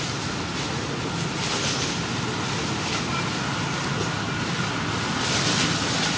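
Steady outdoor background noise: a low hum under a high hiss that swells about two seconds in and again around six seconds.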